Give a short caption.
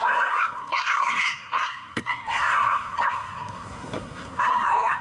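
Morkie puppy (Maltese–Yorkshire terrier cross) giving shrill, screeching barks in quick runs as she chases a squirrel.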